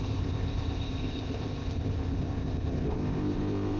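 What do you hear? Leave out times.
Suzuki GSR750's inline-four engine on the move, heard from the back of the bike.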